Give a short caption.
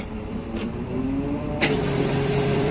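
A few sharp clicks.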